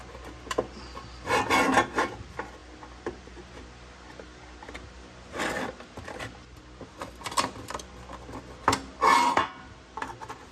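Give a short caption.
Hand scraping and rubbing strokes on a workpiece, in irregular clusters separated by pauses, over a steady low background hum.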